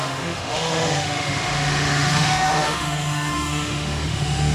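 Small micro dirt bike engines revving as the bikes ride up the trail, more than one engine heard at once with a high, buzzy note. One engine's pitch swings up and back down about half a second in, then holds steady, and a deeper engine sound grows louder near the end as a bike comes close.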